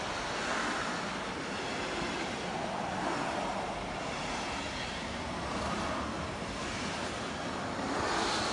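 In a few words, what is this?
train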